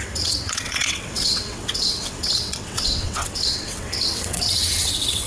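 A cricket chirping faintly and evenly, about two and a half chirps a second, over a low steady hum. A few soft clicks of plastic parts being handled.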